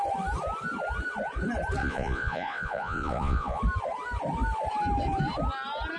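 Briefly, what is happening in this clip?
Ambulance siren wailing from the responding vehicle: each cycle rises quickly, holds.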